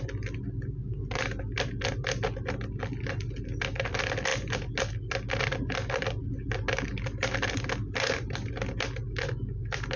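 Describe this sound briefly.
Plastic 3x3 speed cube (Shengshou) turned rapidly in a timed solve: dense runs of plastic clicks and clacks from the layers turning. The cube is one its owner finds very stiff to turn.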